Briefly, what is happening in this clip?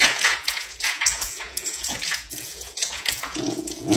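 Raw meatloaf mixture being squeezed and kneaded by hand in a glass bowl: irregular wet squelching and slapping.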